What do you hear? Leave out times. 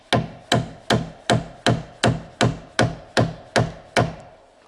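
Rapid hammering on a roof log.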